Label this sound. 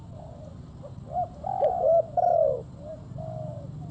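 dove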